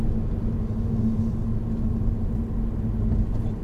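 Honda Odyssey RB3 minivan being driven, heard from inside the cabin: steady engine and road rumble with a low, even hum.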